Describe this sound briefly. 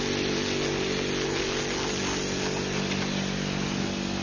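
Pressure washer running steadily: a constant motor hum under the hiss of the water jet hitting clay roof tiles.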